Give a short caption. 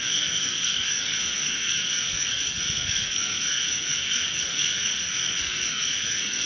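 Steady chorus of crickets and frogs, a continuous high trilling that never pauses.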